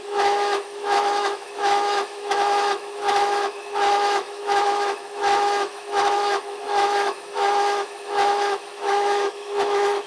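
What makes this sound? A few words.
slitting saw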